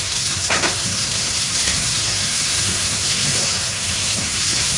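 Mushrooms, onions, garlic and pickled pearl onions sizzling steadily in oil and butter in a nonstick wok as they are stirred with a slotted spatula, with one sharp knock about a second in.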